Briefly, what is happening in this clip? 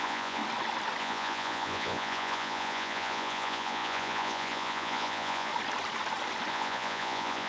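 A small stream running steadily over rocks, a constant even rush of water.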